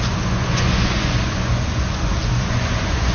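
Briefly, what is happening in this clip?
Road traffic: a steady low engine hum from vehicles.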